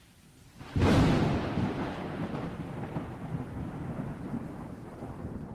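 Steady rain hiss, then a loud thunderclap about half a second in that rumbles on and slowly dies away. The sound cuts off suddenly just before the end.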